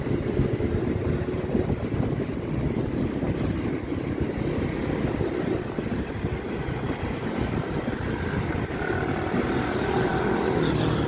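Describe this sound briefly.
Riding noise from a motorcycle on the move: wind rushing over the microphone mixed with engine and tyre noise.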